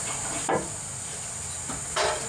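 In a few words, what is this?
hand tools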